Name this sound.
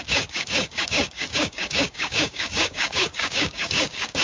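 hand saw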